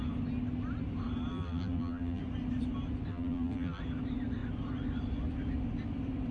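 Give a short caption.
Steady engine and road drone heard from inside a moving vehicle's cab, with a constant low hum throughout.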